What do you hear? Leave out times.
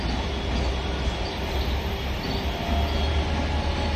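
ICF passenger coaches rolling past on the rails, a steady low rumble of wheels over the track.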